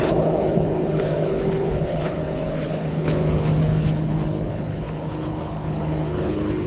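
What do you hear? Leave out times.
Engine drone of a propeller airplane flying over.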